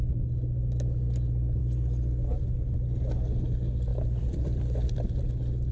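Boat engine running with a steady low rumble, heard from the deck, with a few light clicks over it.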